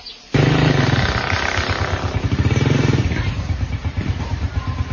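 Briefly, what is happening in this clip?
A small engine running close by with a rapid, even pulse.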